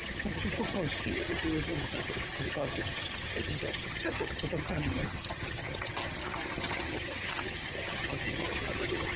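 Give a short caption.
Steady trickle of a small garden stream.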